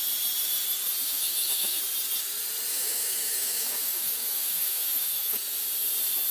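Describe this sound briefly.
Electric angle grinder with a sanding disc running and grinding rust off a steel hatchet head: a steady motor whine under a hissing grind.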